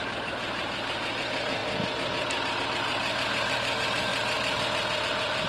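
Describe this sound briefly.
Range Rover Sport's 2.7-litre V6 turbodiesel idling steadily, heard from outside the car.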